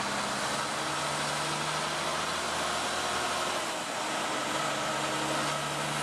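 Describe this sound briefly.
Heavy-haulage Kenworth trucks pulling oversize loads past at low speed: the diesel engines run steadily, their note stepping up and down a few times as they pull away, over a constant rumble of tyres and traffic.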